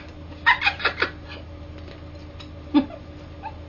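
A woman's laughter tails off into a few short, squeaky, high-pitched giggles about a second in, with one more brief squeal near the end, over a steady low hum.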